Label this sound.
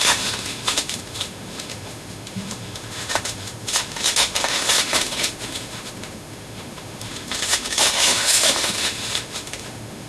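card pack wrapper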